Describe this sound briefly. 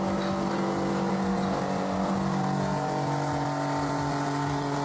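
A Hachiro HPW2.5 158IM1 single-phase 2500 W electric high-pressure washer (150 bar) runs under load while its jet sprays a wooden crate: a steady motor-pump hum under a loud hiss of water.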